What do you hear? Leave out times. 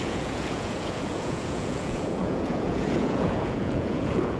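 Steady rush of river whitewater running through rapids, with some wind buffeting on the microphone.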